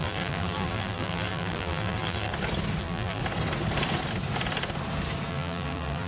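1973 Land Rover Series 109 driving along a rough track, heard from inside the cab: steady engine and road noise with constant rattling from the body.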